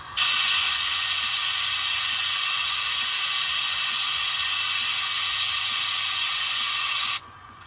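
Model steam locomotive's sound-decoder speaker playing a loud, steady steam hiss, a blowdown-style release. It switches on abruptly about half a second in and cuts off just as abruptly near the end. Two short chuffs follow, under a second apart.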